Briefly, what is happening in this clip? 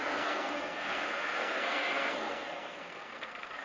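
Fire engines and an ambulance driving past one after another, their engines running under load.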